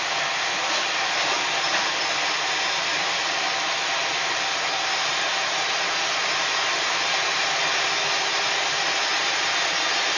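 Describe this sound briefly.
JR Freight EF210 electric locomotive starting a heavy container train. Its VVVF traction inverter whines with several steady tones while it creeps forward.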